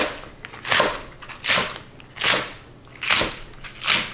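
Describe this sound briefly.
Kitchen knife chopping green onions on a thin plastic cutting mat, each cut ending in a sharp knock.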